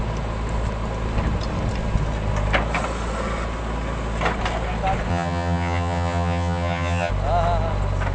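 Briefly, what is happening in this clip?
Diesel engine of a JCB 3DX backhoe loader running steadily under load as its backhoe dumps a bucket of soil into a trailer and swings back down to dig.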